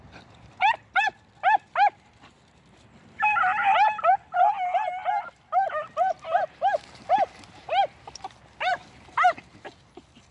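Two beagles giving tongue on a rabbit's scent line in short, pitched barks: a few single barks about half a second in, a couple of seconds of both dogs barking over each other, then more spaced barks that die away near the end.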